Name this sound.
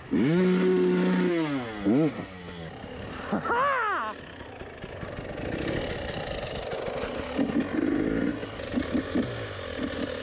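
motorcycle engine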